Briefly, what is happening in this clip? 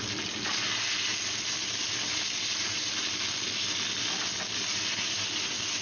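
Thinly sliced venison sizzling in a hot wok as it is stir-fried with long wooden chopsticks.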